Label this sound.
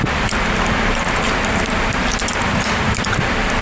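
eating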